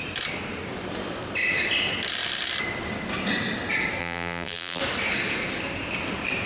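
Badminton rally: rackets striking the shuttlecock with sharp cracks, the loudest near the start and about five seconds in. Short high squeaks from court shoes come in between.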